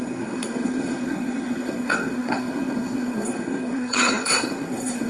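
A metal spoon clinking against a stainless steel mixing bowl as butter is knocked off it into the flour: a few light clinks, then a louder pair about three and a half seconds in. A low steady hum runs underneath.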